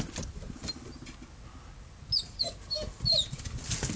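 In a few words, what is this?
dog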